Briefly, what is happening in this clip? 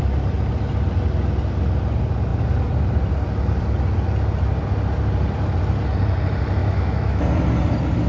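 Large Cooper-Bessemer stationary gas engine running steadily.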